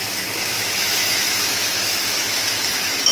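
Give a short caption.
Garlic butter sizzling steadily in a hot non-stick pan under pav buns.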